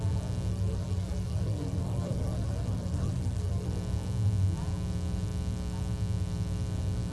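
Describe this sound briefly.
Loud steady electrical mains hum with a buzzy edge, running unbroken.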